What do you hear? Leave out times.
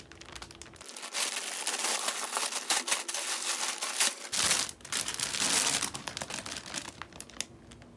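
Plastic packaging crinkling and rustling in several bouts separated by short pauses, with some tearing, as parcels in plastic mailer bags and plastic wrap are opened and handled.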